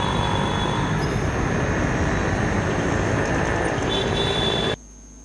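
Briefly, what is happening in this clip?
Busy street traffic: auto-rickshaw and motor scooter engines running as they drive past, a steady din.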